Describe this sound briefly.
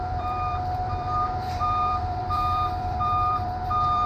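Concrete mixer truck reversing: its backup alarm beeps at an even pace over the low running of its diesel engine and a steady whine.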